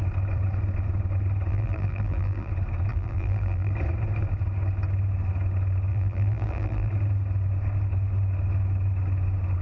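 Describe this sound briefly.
Florida Spec Modified sling shot race car's engine at full racing speed, heard from the open cockpit.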